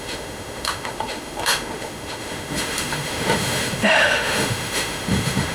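A sharp click of a wall light switch about two seconds in, with a few fainter clicks around it, then soft rustling of bedding as someone settles into bed.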